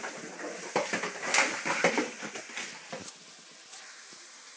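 A small dog scrambling about on a tiled floor while playing: irregular clicks and scuffs of claws and paws, busiest at first and quieter from about three and a half seconds in.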